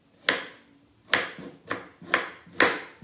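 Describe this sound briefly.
Kitchen knife chopping garlic cloves on a cutting board.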